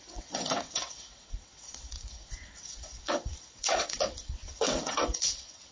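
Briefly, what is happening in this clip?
Dry twigs snapped by hand and kindling laid into a metal grill: a series of sharp cracks at irregular intervals, with the rustle and crackle of dry leaves and twigs in between.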